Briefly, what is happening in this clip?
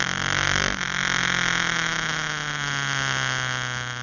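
Ducati 998's L-twin engine running steadily on the road, its pitch drifting gently up and down.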